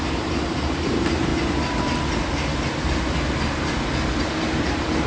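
DAF CF truck's diesel engine idling, heard from inside the cab as a steady low hum.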